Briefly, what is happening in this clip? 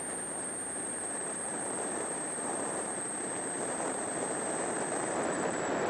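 Titan Tornado ultralight aircraft heard from on board during its landing approach: engine and rushing air in a dense, steady noise that grows louder.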